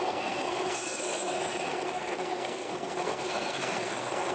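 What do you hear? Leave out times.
A D20E diesel locomotive approaches and passes.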